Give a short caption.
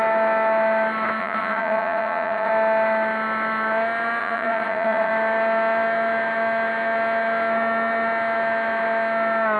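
Electric motor and pusher propeller of a Multiplex EasyStar 3 foam RC plane, heard from a camera in its cockpit.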